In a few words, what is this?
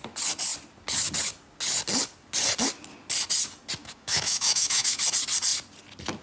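nail file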